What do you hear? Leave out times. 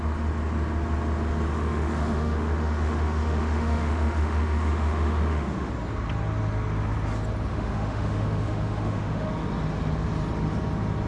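Combine harvester's diesel engine running steadily.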